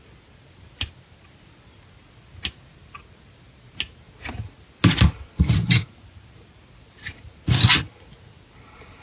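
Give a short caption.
Small clippers snipping stray cotton fibres off the wick of a rebuildable vape atomizer: a series of separate sharp clicks.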